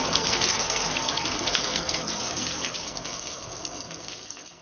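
Running shower water splashing into a bathtub, a steady hiss that fades out over the last couple of seconds.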